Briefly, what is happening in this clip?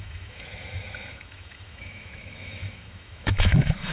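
Kayak paddle blades dipping and splashing in the water alongside a sea kayak, stroke after stroke.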